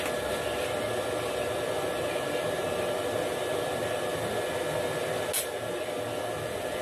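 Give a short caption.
Stick arc welding on a steel tube frame.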